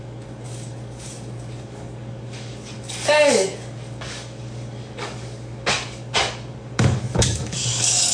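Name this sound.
water tap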